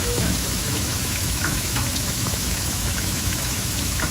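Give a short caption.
Hot oil sizzling steadily around twisted rice-dough doughnuts deep-frying in a stainless-steel fryer.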